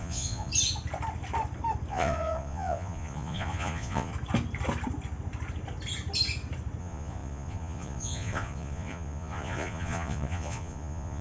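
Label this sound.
dog splashing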